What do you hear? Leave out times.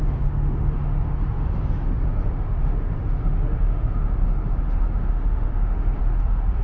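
Steady rush of air and low hum inside a Bombardier CS300 airliner cabin parked at the stand, its ventilation running.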